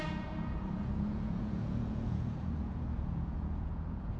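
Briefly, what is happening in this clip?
Street traffic with a steady low rumble of passing vehicles.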